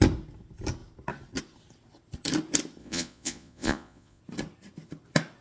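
Hard plastic parts of a vacuum's filter assembly being handled, giving an irregular run of about fifteen sharp clicks and knocks, the loudest just after the start.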